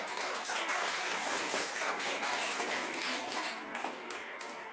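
Crowd applauding: many hands clapping at once, easing off slightly near the end.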